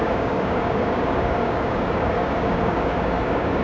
Zhongzhou Station - Waiting
in the Platform, Station broadcast messages, Train traveling through, Construction noise, Sony ECM-MS907, Sony Hi-MD MZ-RH1
台南市 (Tainan City), 中華民國, 29 March 2012